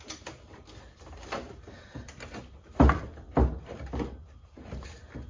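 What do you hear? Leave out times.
A heavy car battery being shifted and lifted out of its tray: scattered knocks and clunks.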